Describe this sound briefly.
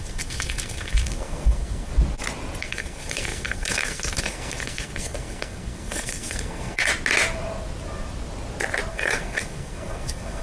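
Plastic skincare packaging crinkling and rustling in the hands, with light clicks and taps from plastic bottles and a cream jar being handled. It comes in irregular bursts.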